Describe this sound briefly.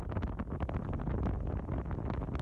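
Wind buffeting the microphone aboard a moving cruise ship: a loud, steady rumble full of quick crackles, with the boat's running noise underneath.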